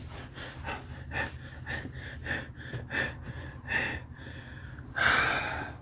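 Soft, quick rustling and dabbing noises from a spill of yogurt being wiped up, then a loud breathy exhale about five seconds in.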